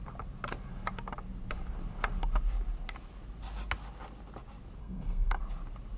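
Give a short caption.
Irregular light clicks and ticks from handling a wooden workpiece on a small homemade lathe, over a faint steady low hum.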